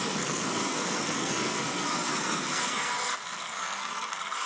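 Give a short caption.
HPI WR8 Flux 1/8 RC rally car driving hard: the brushless electric motor and drivetrain whine under throttle over loud tyre and road rumble, heard from a phone mounted on the chassis.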